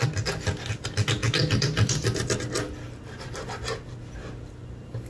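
Kitchen knife sawing through the head of a round scad (galunggong) on a plastic cutting board: a rapid run of short scraping strokes for about three seconds, then fainter, sparser ones.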